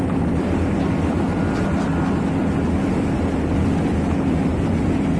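Yamaha 275 outboard on a Triton 21XS bass boat running steadily at full throttle as the boat nears its top speed of about 108 km/h. Hull and water noise blend into an even rush.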